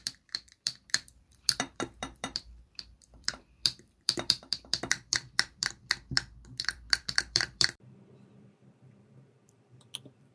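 Metal fork clinking and scraping against the inside of a small glass jar while stirring a coddled egg down through it: quick, irregular clinks that stop about seven and a half seconds in, leaving only a few faint ticks.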